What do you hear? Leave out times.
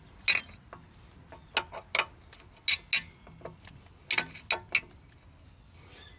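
Metal wrench clinking and ticking against the air line fittings on a semi truck's brake chamber as the lines are reconnected and tightened. The clicks are sharp and irregular, often in quick pairs.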